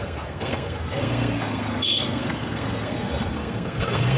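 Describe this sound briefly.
Slow, congested city traffic heard from a motorbike: vehicle engines running and idling close by, swelling now and then.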